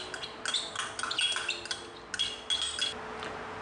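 Metal spoon clinking and scraping against a small ceramic cup while scooping yogurt out onto chicken: a quick run of light taps, each with a short high ring, stopping about three seconds in.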